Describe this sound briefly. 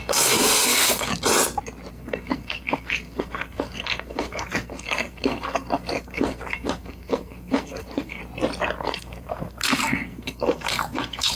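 Close-miked chewing of an Isaac Toast egg-and-sausage sandwich, with many short wet mouth clicks.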